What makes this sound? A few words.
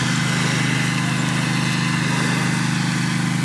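horse hooves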